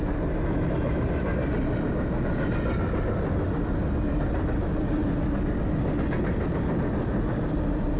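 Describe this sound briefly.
BNSF covered hopper cars of a freight train rolling past at close range: a loud, steady rumble of steel wheels on rail.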